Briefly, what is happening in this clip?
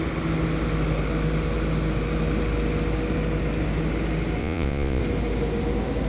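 Muddy floodwater rushing over a wall in a loud, steady, unbroken rush, with a constant low hum of steady tones over it.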